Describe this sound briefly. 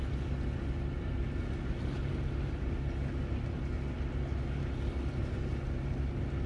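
Boat engine running steadily: a continuous low drone with a few steady hum tones and a faint whine above it.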